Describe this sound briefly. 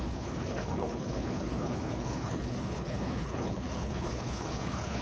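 Steady low rumble and hiss of vehicle noise, with a few faint brief tones over it.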